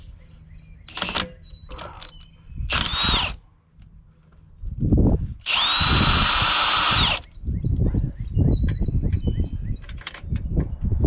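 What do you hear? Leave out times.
Handheld power drill motor spinning up, running steadily with a high whine and winding down.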